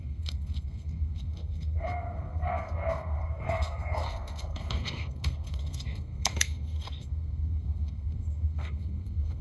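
A small dog barks in frustration: one drawn-out, wavering vocal lasting about two and a half seconds, starting about one and a half seconds in. It is the frustration of an extinction burst, when a behaviour that used to be rewarded no longer is.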